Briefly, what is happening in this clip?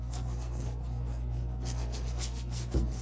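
Repeated irregular rubbing, scratching strokes of an artist's drawing or painting tool working across the surface of a study, over a steady low hum.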